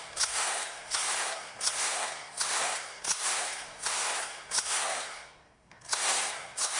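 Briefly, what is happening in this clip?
Passap double-bed knitting machine carriage pushed back and forth across the needle beds, knitting rows of 1x1 rib.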